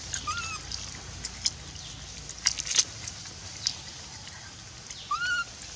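Two short animal calls, each rising and then falling in pitch, about five seconds apart, over a steady low rumble with scattered light clicks.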